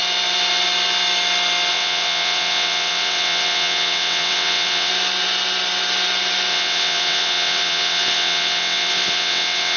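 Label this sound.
angle grinder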